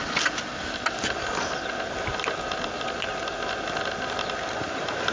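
A saddled quarter horse walking on arena dirt: a few sharp, irregular clicks from its hooves and tack over a faint steady hum.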